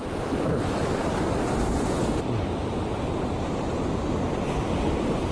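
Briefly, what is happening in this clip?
Ocean surf: waves breaking and foamy water washing up the sand close by, a steady rush with a few brief clicks.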